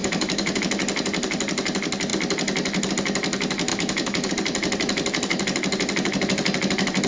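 3D-printed Stirling engine with glass syringe cylinders running with a rapid, even ticking. It is still warming up, freed of its earlier stiffness and gaining speed.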